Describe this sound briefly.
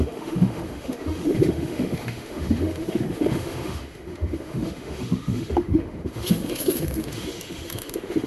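Small waves lapping and sloshing unevenly at the shoreline.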